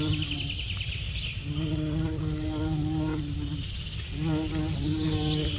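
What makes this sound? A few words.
flying insect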